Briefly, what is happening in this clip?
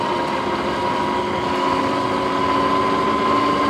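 Sur-Ron X electric dirt bike's motor and drivetrain whining under way, over tyre and road noise.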